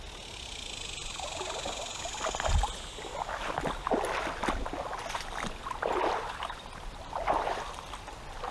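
Wading steps through shallow river water: irregular sloshing splashes about once a second, with sharp knocks mixed in and one heavy thump about two seconds in.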